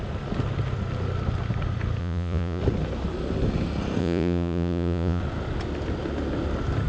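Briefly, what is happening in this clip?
Honda automatic scooter being ridden along, its small engine running steadily, with wind buffeting the microphone.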